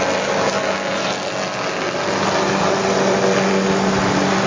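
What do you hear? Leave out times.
Hughes 500 helicopter's turbine engine and rotor running loud and steady as it lifts off and climbs away overhead.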